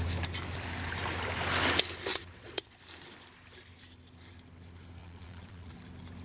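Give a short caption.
Small waves washing onto a gravel shore in slow swells, over a steady low hum of a boat engine. Scattered small clicks and scrapes come from a dog licking and nosing an empty beer can on the gravel.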